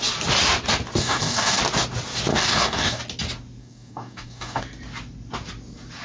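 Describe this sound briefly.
Foam packing blocks and a cardboard carton rubbing, squeaking and scraping as a printer packed in foam end-caps is slid out of its box.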